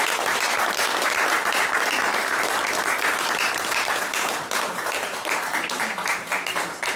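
A small crowd applauding, many hands clapping at once, thinning out toward the end.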